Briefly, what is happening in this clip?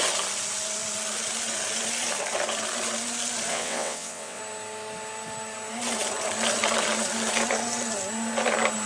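Vacuum cleaner running with a steady motor hum on a thick shag rug, pushed quickly back and forth, with repeated sharp crackles and pops as it picks up scattered debris.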